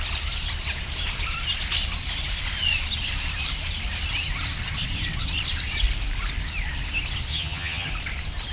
Kirchmöser Ost - starlings /w air traffic noise
many Starlings gathering in the trees around, unfortunately I've missed the moment a minute later, when they all flew away in one great rush. Constant rumble of aircraft on this Sunday afternoon in early autumn.
(Sony PCM D50, Primo EM172)
Brandenburg, Deutschland, 25 September 2022, ~13:00